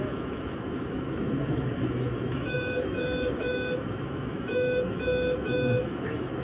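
Bedside patient monitor alarm beeping in two groups of three short, evenly spaced beeps, over a faint steady hum of the nursery.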